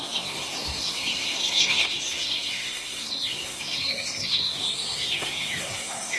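Forest ambience: small birds chirping and giving short, quick falling calls over a soft steady hiss, the calls coming more thickly in the second half.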